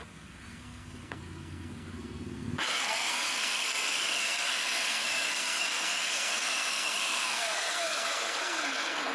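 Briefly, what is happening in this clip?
Electric food processor chopping green chillies.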